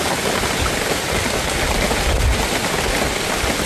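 Steady, even hiss of outdoor background noise with scattered faint ticks, and one dull low thump about halfway through.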